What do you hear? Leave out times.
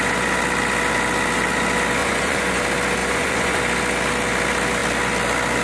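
Reconditioned diesel engine of a Denyo generator set running steadily at raised speed, with a steady whine over the engine note.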